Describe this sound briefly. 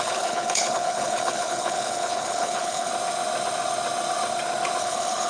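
Drill press running with a steady motor whine while a twist drill bores through a steel plate, with a few small clicks.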